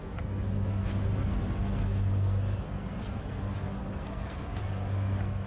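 A low, steady motor hum that swells and fades every few seconds, over outdoor background noise with a few faint ticks.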